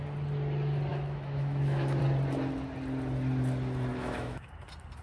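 A mountain bike rolling in on a dirt trail, with a steady low buzzing hum from the bike that sinks a little in pitch and cuts off suddenly about four and a half seconds in as the bike comes to a stop.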